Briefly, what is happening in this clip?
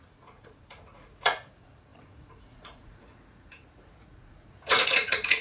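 Metallic clinks and rattles of a bolt, a frame bracket and hand tools being handled against a steel frame and workbench. They come in irregular bursts with quiet gaps between.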